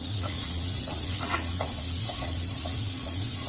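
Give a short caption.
Diced boiled potatoes sizzling in hot oil in a nonstick pan as a silicone spatula stirs and tosses them, with scattered soft scrapes and taps from the spatula against the pan.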